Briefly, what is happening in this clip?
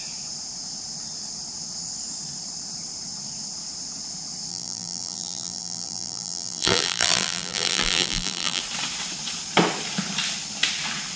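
Compound bow shot.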